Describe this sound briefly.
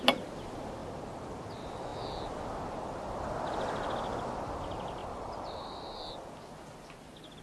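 Outdoor countryside ambience.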